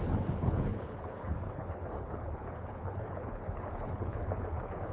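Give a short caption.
Steady heavy rain hissing, with thunder rumbling low beneath it.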